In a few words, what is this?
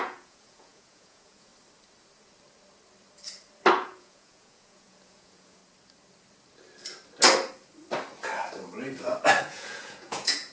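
darts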